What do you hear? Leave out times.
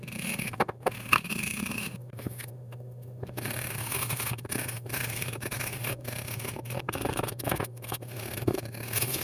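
A knife blade scraped in repeated short strokes along a wooden Lee Enfield rifle stock, shaving off cosmoline-soaked old finish, over a steady low hum.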